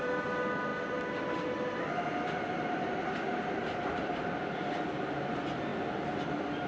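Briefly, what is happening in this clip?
Freight train of empty flat wagons rolling past, a continuous rumble of steel wheels on rail.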